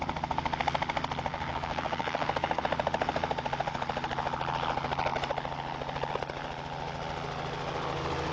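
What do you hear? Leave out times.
Robinson R44 Raven II helicopter, its six-cylinder Lycoming IO-540 engine and rotors running steadily at take-off power as it lifts off into a hover.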